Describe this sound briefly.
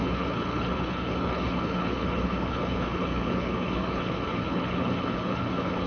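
A 1960s–70s GE Thinline air conditioner running steadily, heard at its outdoor grille. Its condenser fan blows air over a constant hum.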